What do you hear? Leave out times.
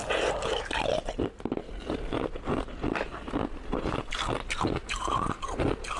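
Ice being bitten and chewed right at a clip-on microphone: a dense, continuous run of sharp crunches and cracks as chunks and balls of coloured ice break between the teeth.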